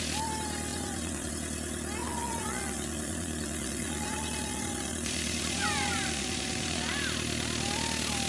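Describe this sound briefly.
Light aircraft's piston engine running steadily at low taxi power, an even drone with no change in pitch, while short gliding whistled notes sound several times above it.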